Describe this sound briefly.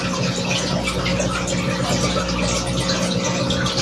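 Aquarium aeration bubbling: a steady stream of fine air bubbles from an airstone and sponge filters rising and popping at the water surface, with many small crackling pops over a steady low hum.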